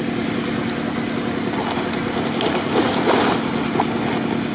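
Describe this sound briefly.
Steady motor hum, like an idling engine, with scattered light crinkles and clicks of a plastic wrapper being handled.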